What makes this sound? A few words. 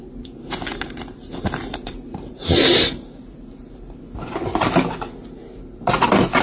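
plastic sleeve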